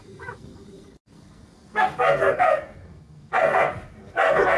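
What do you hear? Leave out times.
Newborn Jindo puppy crying for its mother in hunger.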